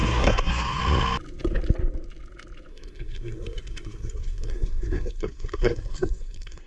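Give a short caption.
Small motorboat's engine running with water rushing and splashing at the hull.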